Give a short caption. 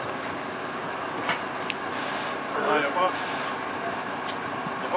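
Parked coach idling with a steady hum.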